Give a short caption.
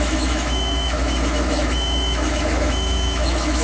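Lulzbot TAZ 3 3D printer printing: its stepper motors whine in short on-and-off tones and quick rising and falling glides as the print head and bed move, over a steady low hum.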